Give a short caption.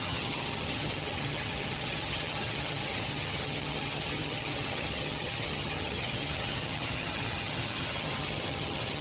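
Inclined belt bag-loading conveyor running steadily, its motor and belt giving a constant mechanical hum and hiss.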